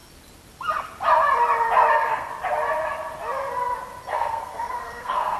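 Griffon bleu de Gascogne hounds baying faintly, starting about half a second in: long drawn-out cries that break off and start again several times.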